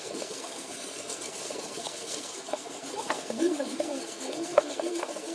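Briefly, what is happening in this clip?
Metal cooking pots being scrubbed and rinsed by hand in a shallow river: many small clinks and scraping knocks over running, splashing water, with brief voices now and then.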